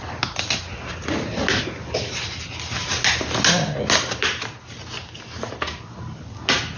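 A stiff Subliflock flock transfer sheet rustling and crackling as it is handled and flexed, with about a dozen sharp crackles spread through and a quieter spell near the end.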